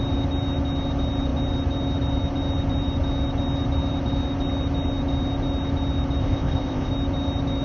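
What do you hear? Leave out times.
Engine and road noise of a moving vehicle heard from inside the cab: a steady low rumble with a constant drone.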